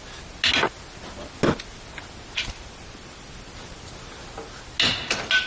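Long-handled PEX crimp tool being set onto the supply lines and clamped on their crimp rings: a few sharp metallic clicks spaced irregularly, a close pair under a second in, a harder one a second later, and a cluster of three near the end.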